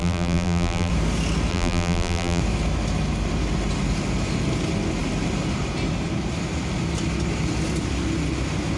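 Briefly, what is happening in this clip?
Steady vehicle engine and road noise from a vehicle driving along a street.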